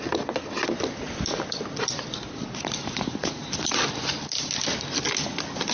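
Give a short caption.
Plastic dolls and a plastic toy car handled close to the microphone: irregular light clicks, taps and rubbing.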